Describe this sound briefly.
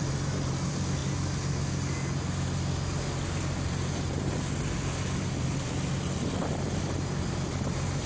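A boat's engine running at a steady low drone while under way, with water rushing along the hull and wind buffeting the microphone.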